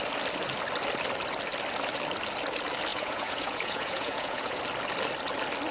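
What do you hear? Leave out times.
Shallow taiga river running fast over stones: a steady babble and rush of water.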